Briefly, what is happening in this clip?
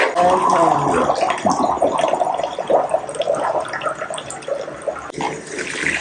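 Water poured from a mug into a hot wok of ground meat and diced potatoes, splashing and gurgling in several loud pours.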